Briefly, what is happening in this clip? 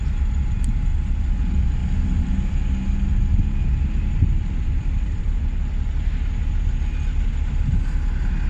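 Bus station ambience: a steady low rumble of diesel bus engines and traffic.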